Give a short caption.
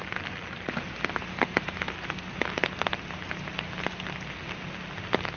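Steady rain falling on wet pavement and leaves.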